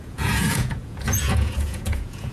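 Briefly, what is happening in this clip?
Stampin' Up sliding paper trimmer cutting cardstock: the blade carriage scrapes along the rail.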